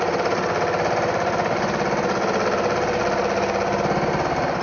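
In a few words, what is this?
embroidery machine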